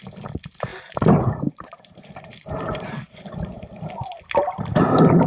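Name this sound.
underwater water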